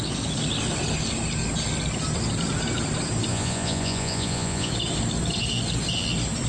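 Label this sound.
rooster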